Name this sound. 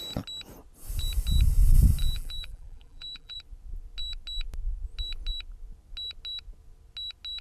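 drone controller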